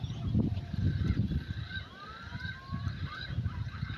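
Birds calling around a pond in short calls and rising glides, over an uneven low rumble with a dull knock about half a second in.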